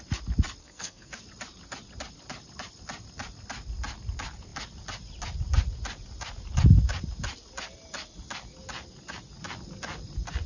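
Plastic trigger spray bottle being squeezed over and over, a quick run of spritzes at about four a second. A few low thuds come through, the loudest about six and a half seconds in.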